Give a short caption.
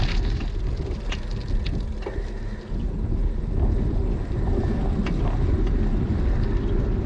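Wind buffeting an action camera's microphone on a moving bicycle, a steady low rumble with tyre and road noise and scattered small clicks and rattles.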